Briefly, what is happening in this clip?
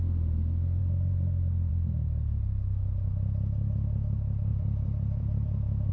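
Exhaust note of a Lexus IS350's 3.5-litre V6 through an HKS Hi Power catback with an Invidia midpipe, heard right at the muffler tip while driving.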